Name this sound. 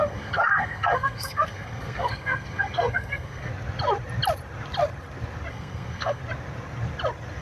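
francolin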